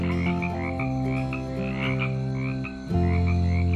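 A chorus of frogs croaking with quick repeated chirps, over sustained low tones that shift pitch twice.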